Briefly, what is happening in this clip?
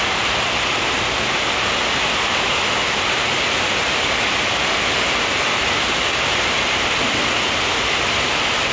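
A steady, even hiss of noise that does not change.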